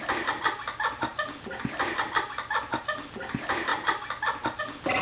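Giggling laughter: a quick run of short, high, breathy bursts that gets louder near the end.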